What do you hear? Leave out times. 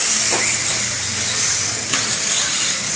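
Electric RC stock trucks racing on an indoor dirt track: a high-pitched motor and drivetrain whine that swells and fades as the trucks pass, with a few sharp knocks.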